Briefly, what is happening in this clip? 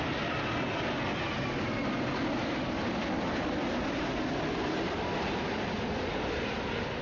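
Jet airliner's engines passing close by on a landing approach.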